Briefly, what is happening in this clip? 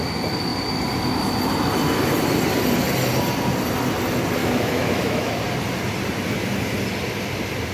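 A passenger train hauled by a TEP70BS diesel locomotive rolling past at low speed.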